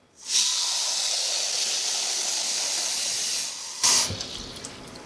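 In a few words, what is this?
water tap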